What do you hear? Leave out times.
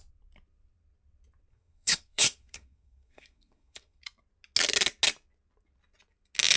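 Sparse light clicks of metal tweezers working on the e-reader's plastic frame.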